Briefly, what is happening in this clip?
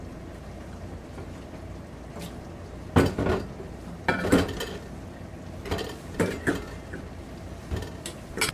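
Stainless-steel bowls and a mesh strainer clinking and knocking in a run of sharp clatters as chopped greens are squeezed and portioned by hand.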